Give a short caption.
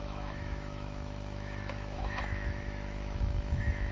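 Outdoor ambience.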